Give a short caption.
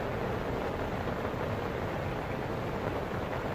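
Steady rain mixed with the constant rush of a swollen, muddy river flowing fast close by.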